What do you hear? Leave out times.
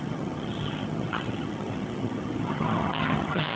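Metal spoon knocking and scraping against a dishwasher's door and wire rack.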